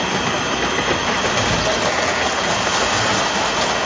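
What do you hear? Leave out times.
Standard gauge toy steam train running on tinplate track: electric motor and gear whine with wheels clattering over the rails. It swells and fades as the train comes round the loop.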